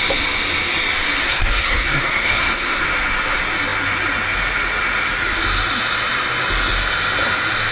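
Titan electric heat gun running, a steady soft hiss of blown air with a faint whine, as it heats a glued-on chrome badge on a car's boot lid.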